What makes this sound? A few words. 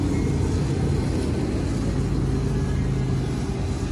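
diesel locomotive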